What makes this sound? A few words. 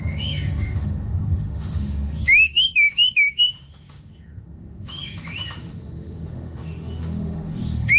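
thrush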